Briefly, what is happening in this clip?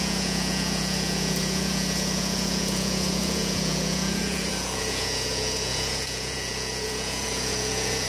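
Small petrol engine of the tow vehicle running steadily while pulling a homemade barrel train through tall grass.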